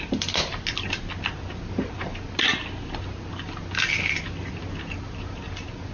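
Cooked snow crab leg shell being cracked and picked apart by hand: sharp cracks about a half and two and a half seconds in, a short crackle around the middle, and light clicks of shell between them.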